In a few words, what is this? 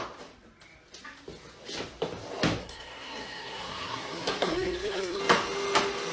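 vacuum cleaner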